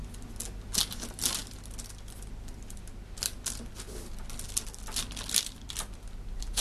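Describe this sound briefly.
A small blade chopping segments off a roll of striped epoxy putty, tapping down on a paper-covered wooden table in irregular sharp clicks.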